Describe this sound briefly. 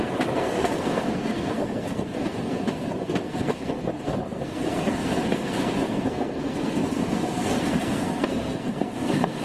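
Steady running noise of a moving goods train's wheels on the rails, heard from the open veranda of a brake van.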